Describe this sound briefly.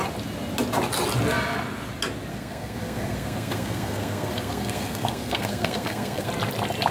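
A steel ladle stirs thick simmering curry in a pressure cooker pot, scraping through the gravy and clinking against the pot's sides, with the curry bubbling steadily underneath.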